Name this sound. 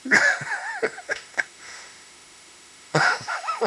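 toddler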